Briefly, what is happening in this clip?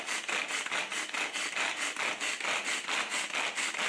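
Manual pull-cord vegetable chopper chopping tomato.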